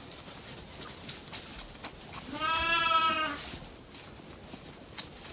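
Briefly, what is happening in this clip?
Lambs bleating.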